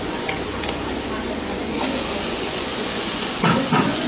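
Onion, garlic and green chillies sizzling in hot mustard oil in a kadai. About two seconds in the sizzle gets louder as the wet pulp of ripe pointed gourd goes into the oil, and two sharp knocks come a little later.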